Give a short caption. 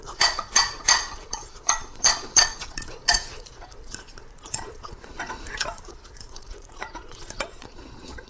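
Metal fork clinking and scraping against a ceramic bowl as noodles are stirred and twirled.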